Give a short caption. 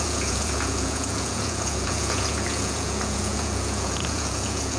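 Boiled, squeezed bitter gourd slices deep-frying in hot oil: a steady sizzle with small pops as more slices are dropped in.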